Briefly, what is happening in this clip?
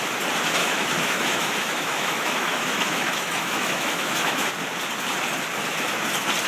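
Quarter-size hailstones pelting a deck: a loud, dense, steady patter of countless small impacts.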